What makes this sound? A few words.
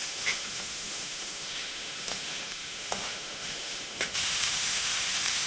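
frying pan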